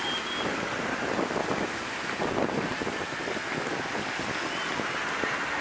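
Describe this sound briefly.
A military convoy of Humvees and cargo trucks driving past, a steady mix of engines and tyre noise that swells several times as vehicles pass close by.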